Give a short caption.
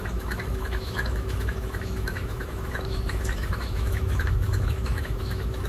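Small white dog lapping water from an electric pet drinking fountain: a fast run of small wet clicks, with a faint steady hum from the fountain's pump underneath.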